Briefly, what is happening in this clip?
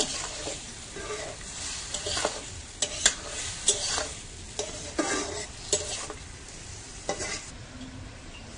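Food sizzling as it fries in a pan, stirred with a spatula that scrapes and knocks irregularly against the pan.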